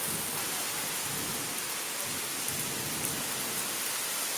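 Heavy thunderstorm downpour: a steady hiss of rain pouring down.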